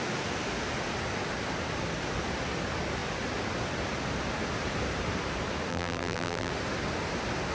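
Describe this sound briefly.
Class 6 whitewater rapids of the Niagara River rushing: a steady, even rush of water noise at a constant level.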